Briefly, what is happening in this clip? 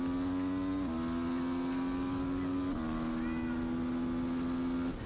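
2009 Honda CRF 450 supermoto's single-cylinder four-stroke engine running hard under load through a full Akrapovič exhaust.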